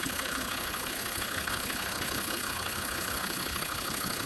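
Land Rover Defender's Td5 2.5-litre five-cylinder turbodiesel idling steadily, heard close up in the open engine bay. It is running evenly and happily, with no misfiring.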